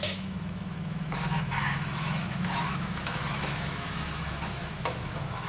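Steel spoon stirring thin curry gravy in a stainless steel pan, with a sharp clink of spoon on pan soon after the start and another near the end, over a steady low hum.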